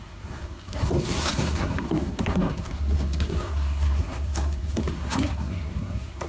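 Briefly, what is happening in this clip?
Cloth drawstring helmet bag being handled: rustling as the cord is loosened and the bag pulled open.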